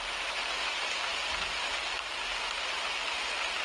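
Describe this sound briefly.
Rain falling on a car windshield: a steady, even hiss of drops striking the glass, with a few brief low rumbles now and then.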